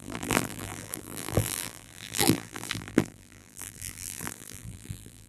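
Handling noise in a small rowing boat: a few short knocks and scrapes, about a second apart, with faint rustling between them as gear and birch poles are moved about.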